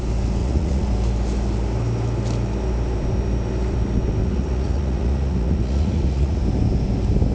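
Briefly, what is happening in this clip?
John Deere backhoe loader's diesel engine running steadily, with a few short knocks.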